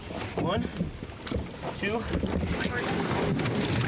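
Scuffling and knocking in a small boat as a large alligator is hauled aboard, with wind on the microphone and short bits of voice.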